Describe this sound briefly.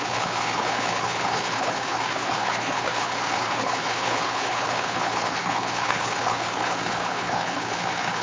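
Miniature railway locomotive's engine running steadily.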